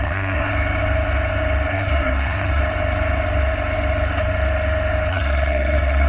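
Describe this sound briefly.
Motorcycle engine running at a steady cruise, its tone drifting slowly up and down with road speed, under a heavy rumble of wind on the microphone.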